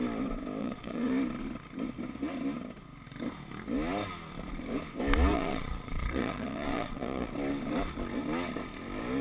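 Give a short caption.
KTM enduro motorcycle engine being ridden off-road.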